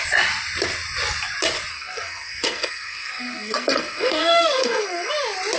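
Metal ladle tapping against an aluminium kadai while a vegetable curry is stirred, a sharp tap roughly once a second. From about three and a half seconds in, a wavering call rises and falls in pitch over the taps.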